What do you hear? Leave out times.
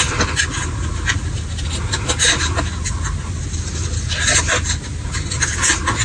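Small scissors faintly and irregularly snipping cardstock while fussy cutting around a small stamped image, with light rustling of the paper as it is turned.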